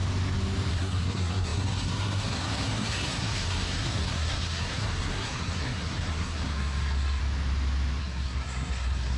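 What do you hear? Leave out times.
Road traffic on a rainy city street.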